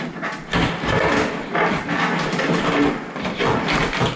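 LED tube being worked into the sockets of a ceiling light fixture: a sharp click under a second in and another soon after, then lighter taps and scraping of the tube's pins and plastic against the sockets.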